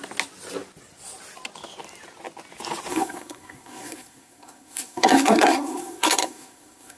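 Light clicks and scrapes of a screwdriver and fingers working along the seam of a plastic washing machine tub. About five seconds in comes a loud clatter with a short ringing, and a second, shorter knock about a second later.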